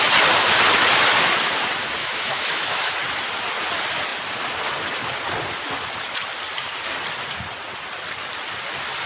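Ocean surf washing in over a rocky shore: a loud surge of water about the first two seconds in, then a steady wash and fizz of receding foam.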